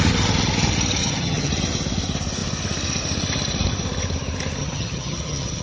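Predator 212 single-cylinder four-stroke engine on a minibike running as the bike rides away, its sound fading gradually.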